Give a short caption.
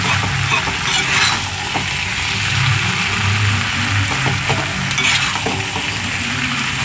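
Stir-fried vegetables and noodles sizzling in a hot pan while a slotted metal spatula tosses them and scrapes the pan.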